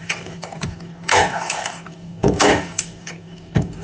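Hand staple gun (Duo-Fast CS5000, 3/8-inch staples) firing staples through cardboard shims into a wooden stud: five sharp snaps, the last four in two quick pairs.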